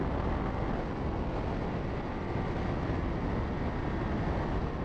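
Triumph Speed Triple 1200 RS inline-three engine running at a steady cruise, mixed with heavy wind rush on the helmet microphone.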